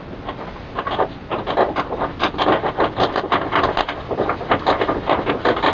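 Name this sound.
convertible top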